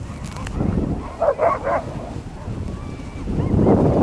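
A husky in the sled team gives a quick run of about three barks about one and a half seconds in, over a steady low rushing noise from the moving sled. The rush grows louder near the end.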